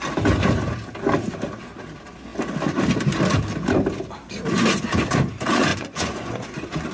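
Irregular knocks and scrapes of live Dungeness crabs' shells as they are handled out of a bag.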